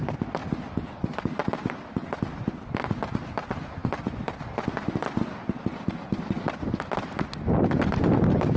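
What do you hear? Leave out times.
Wooden-pallet bonfire crackling and popping.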